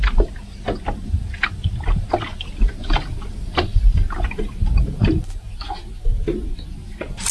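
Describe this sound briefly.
Water lapping against a small fishing boat's hull, with a steady low rumble and many small clicks and knocks from handling gear in the boat.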